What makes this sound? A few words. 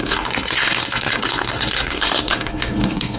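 candy wrapper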